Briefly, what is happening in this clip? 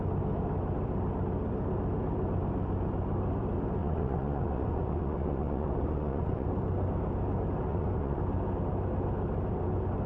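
The 180 hp piston engine and pusher propeller of a Velocity S-FG canard aircraft, heard inside the cabin, idling with a steady, unchanging low drone.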